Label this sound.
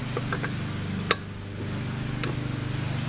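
breaker bar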